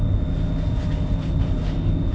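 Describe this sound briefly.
Cabin running noise of a Westbahn Stadler KISS double-deck electric train in motion: a steady low rumble with a faint steady whine, and scattered light clicks and rattles.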